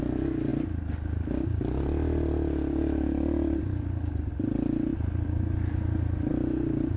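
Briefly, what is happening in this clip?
Yamaha TT-R230's four-stroke single-cylinder engine running under load.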